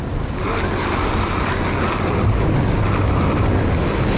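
Wind buffeting the microphone over the sea washing against the rocks of a breakwater, a steady rushing noise with a low rumble.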